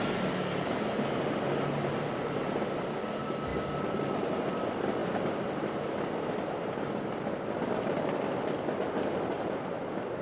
Firecrackers, Firework, Traffic Sound
Zoom H2n MS+XY
New Taipei City, Taiwan, 3 April 2016, ~22:00